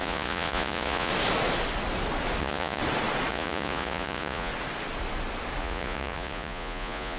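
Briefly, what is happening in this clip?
Ocean surf breaking on a sandy beach.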